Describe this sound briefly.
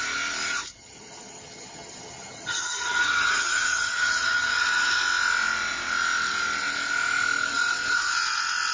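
A piece of metal ground against the abrasive disc of a homemade disc sander driven by a washing machine motor, throwing sparks. It makes a steady, harsh grinding sound with a strong high whine.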